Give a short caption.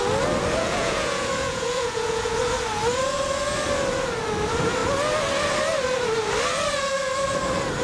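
The Cobra 2204 2300KV brushless motors and DAL 5045 tri-blade propellers of a 210-size FPV racing quadcopter, whining on a 4S battery. The pitch swoops up and down without pause as the throttle is worked, with sharp drops where the throttle is chopped, heard through the onboard GoPro.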